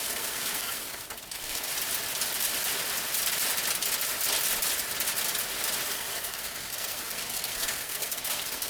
Mangerton Road, Muckross - hailstones and waterdroplets on a van roof
Recorded with a Zoom H4 inside a van. Begins with a shower of hailstone hitting the roof followed by the falling of the accumulated droplets from the tree above the vehicle. Slight hum from recorder due to age.
Co. Kerry, Ireland, 25 January 2018, 13:00